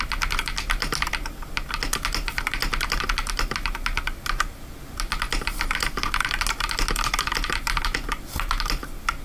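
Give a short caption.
Fast, continuous typing on a mechanical keyboard fitted with lubed KTT Kang White linear switches, a dense clatter of keystrokes with a few brief pauses.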